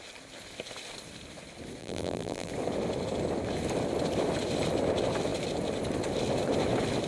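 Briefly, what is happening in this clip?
Mountain bike riding downhill over a trail of dry leaves and stones.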